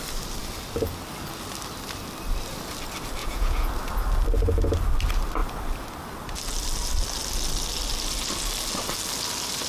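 Food starting to sizzle in a frying pan on a wood-burning firebox stove about six seconds in, a steady frying hiss. Before it, light clicks and knocks of utensils, and a brief whining sound about four seconds in.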